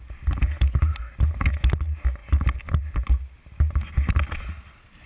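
Irregular low thumps and sharp knocks from the snow tube and the camera on it being jostled on packed snow. They come in uneven clusters and grow quieter near the end.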